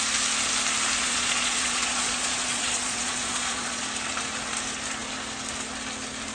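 Beaten eggs sizzling in hot oil in a skillet with tortilla chips, onion and serrano pepper, a steady hiss that slowly fades, with a steady low hum underneath.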